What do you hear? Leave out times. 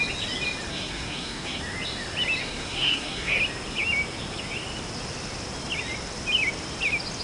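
Outdoor ambience of small birds chirping in quick clusters that come and go, over a steady high-pitched insect drone and a soft hiss.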